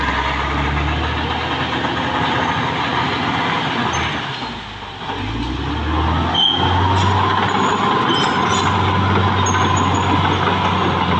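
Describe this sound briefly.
Caterpillar D6R XL crawler dozer's diesel engine working under load as it pushes through cleared forest ground.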